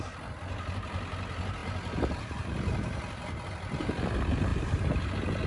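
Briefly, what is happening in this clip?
A 1999 Ford pickup's 7.3 Powerstroke turbo-diesel V8 idling with a lope from its chip tune.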